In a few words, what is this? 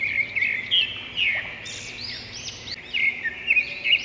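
birds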